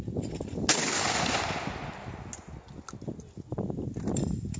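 A single shotgun shot at a clay target, about half a second in, echoing briefly as it dies away.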